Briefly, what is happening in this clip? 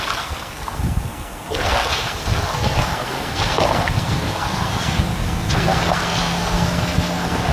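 Gusty wind buffeting the microphone.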